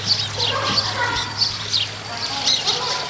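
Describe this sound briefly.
Birds chirping over and over in short, quick calls, with a steady low hum underneath.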